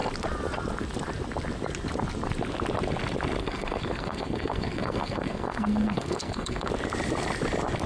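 Fish soup boiling hard in a wok, with a steady crackle of popping bubbles that grows busier in the second half.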